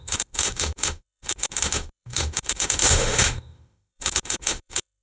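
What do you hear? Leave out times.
Manual typewriter typing.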